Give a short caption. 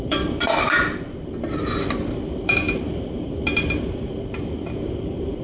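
A serving spoon scraping and knocking against a stainless steel saucepan as sauce is scooped out.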